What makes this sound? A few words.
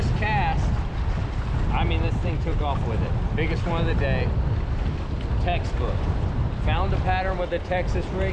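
wind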